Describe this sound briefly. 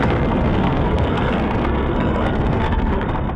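Comp safari car's engine, a Land Rover-based off-road racer, heard from inside the cab while it is driven hard. Its pitch rises and falls as it revs and changes gear, over a loud, constant rush of noise.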